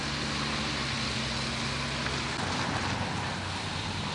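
Street traffic: a car engine running close by over a steady hiss, its hum dropping a little lower about halfway through.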